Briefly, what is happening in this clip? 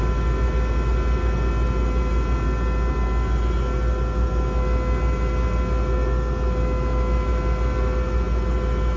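Skid steer engine running steadily, heard from inside the cab.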